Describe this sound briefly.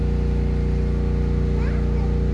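A steady low machine hum with one unchanging pitch, and short high chirps over it now and then.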